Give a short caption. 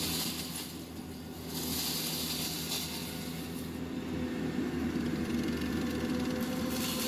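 ASV RT120 compact track loader's diesel engine running under load, driving a Prinoth M450s forestry mulcher head with a steady drone, while a high rushing hiss swells and fades several times as the spinning head works through brush.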